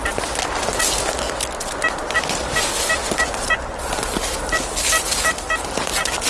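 Metal detector giving runs of short, evenly spaced beeps, about three to four a second, over rustling and scraping.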